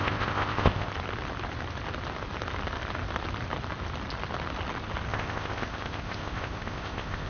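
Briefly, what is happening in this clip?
Steady rain pattering on an umbrella held over the microphones, a dense patter of drops with a low wind rumble underneath.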